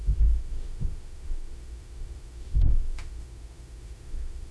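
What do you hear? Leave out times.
Irregular dull, deep thuds and bumps carried through the building's floor or walls from a neighbouring unit, typical of stomping and things being dropped.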